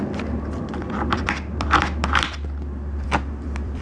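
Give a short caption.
Plastic gift card scraping nail polish across a metal nail-stamping plate.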